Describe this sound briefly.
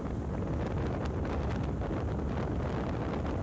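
Wind buffeting the microphone over the steady road noise of a moving car.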